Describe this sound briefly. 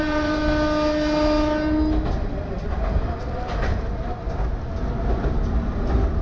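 Diesel railcar running, heard from inside near the cab: a steady low engine and rail rumble.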